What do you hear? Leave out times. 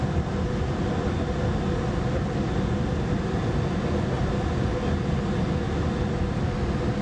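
Cabin noise inside a Boeing 717 taxiing: a steady rumble with the even hum of its two rear-mounted Rolls-Royce BR715 turbofans at taxi power.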